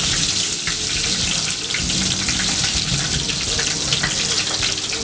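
Fresh fenugreek leaves sizzling in hot oil in an aluminium pot: a steady, dense hiss as the tempering fries.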